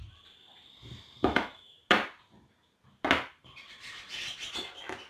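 Three short knocks and scrapes of plastic things being handled on a tabletop: the lid of a plastic tub set down and a plastic tray touched and moved.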